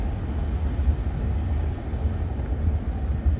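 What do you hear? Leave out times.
City street noise: a steady low rumble of traffic.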